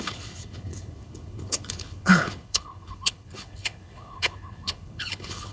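Paperback book being handled and its pages flipped: scattered faint clicks and rustles, with a fuller rustle about two seconds in. A faint wavering tone comes twice in the middle.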